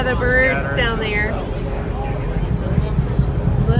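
Distant low rumble of a SpaceX rocket's engines as it climbs overhead after launch, steady throughout, with people's voices over it in the first second or so.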